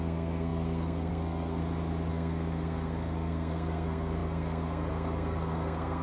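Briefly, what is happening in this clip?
Kubota GR2110 lawn tractor's diesel engine running steadily.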